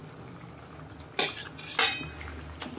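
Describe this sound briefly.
Steel spatula clinking against a steel plate and kadhai as ground masala paste is scraped off the plate into the pan.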